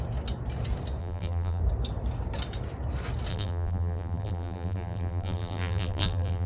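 Steel pivots and linkage of a homemade drill-and-angle-grinder stand clicking and creaking as its lever arm is worked up and down, over a steady low rumble. The drill and grinder are not running.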